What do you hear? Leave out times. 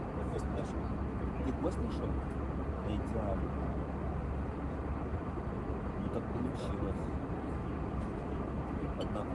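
Airliner cabin noise in flight: a steady low drone of engines and airflow.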